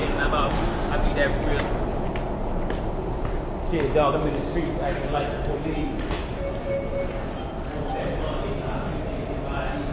Hollywood/Vine Metro station, freestyler
Hollywood/Vine, Metro subway train station, freestyle rapper, train departing.